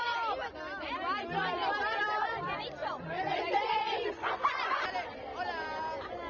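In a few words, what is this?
crowd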